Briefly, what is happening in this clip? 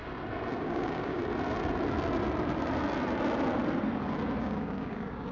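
F-22 Raptor's twin Pratt & Whitney F119 turbofans running in afterburner as the jet climbs away: a loud, deep rumbling rush of jet noise with a slow sweeping, phasing quality.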